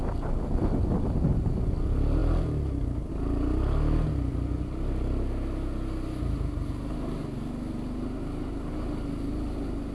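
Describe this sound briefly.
Honda Big Red ATV engine running and revving as it rides through a muddy, flooded track, with water splashing against the machine.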